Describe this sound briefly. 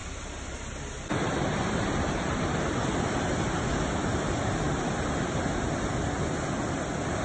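Rushing water: a small waterfall pouring into a pool.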